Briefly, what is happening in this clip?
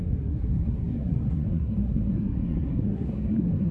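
Airbus A319 landing, heard inside the cabin over the wing. A steady engine hum with a faint high tone on final approach.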